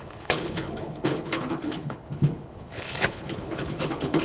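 Sharp clicks and light metallic knocks as the door of a small sheet-metal wood stove is handled and shut, among rustling.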